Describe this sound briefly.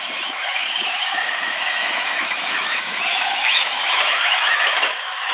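Radio-controlled Traxxas Slash short-course trucks driving on a dirt track: a steady rough running and tyre-on-dirt noise that grows louder as the trucks come nearer.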